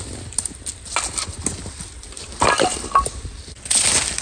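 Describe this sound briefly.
Council Tool Hudson Bay axe chopping into a firewood round with one sharp, loud chop. A few fainter wooden knocks and clacks follow.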